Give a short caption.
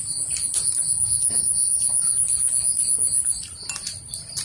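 Insects trilling in high-pitched, rapidly pulsing bouts that stop and start again several times, with occasional sharp clicks of chopsticks and porcelain bowls.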